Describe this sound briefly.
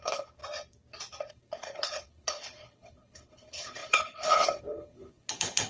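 Metal spoon scraping and knocking inside a tin can to clear out thick cream of coconut: irregular clinks and scrapes.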